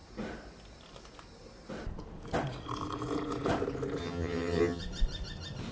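A plastic bag of polymorph pellets rustling faintly as it is handled. About one and a half seconds in, hot water is poured in a thin stream into a glass jar, running for about three seconds before it stops.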